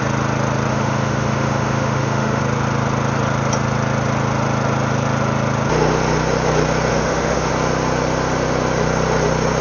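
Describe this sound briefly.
Homemade bandsaw mill's 6.5-horsepower gas engine running steadily.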